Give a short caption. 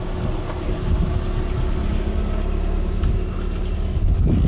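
A vehicle running: a steady low engine and road rumble with a few held tones, scattered clicks and rattles, and louder low buffeting now and then.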